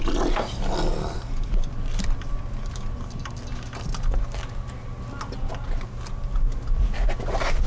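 Small plastic clicks, knocks and rustling as a distributor cap is handled and fitted onto the distributor of a non-running engine, with short scraping bursts near the start and near the end.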